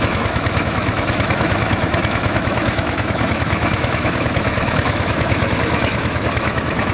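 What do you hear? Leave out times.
Small diesel engine running steadily, driving the pump of a tubewell boring rig, with a rapid, even run of exhaust beats.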